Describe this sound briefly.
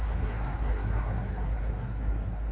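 Car cabin noise while driving: low engine hum and steady tyre and road rumble.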